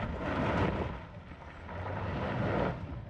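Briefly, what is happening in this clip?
Ineos Grenadier engine working hard under load as the 4x4 powers up a rutted dirt climb on momentum without its cross-axle lockers.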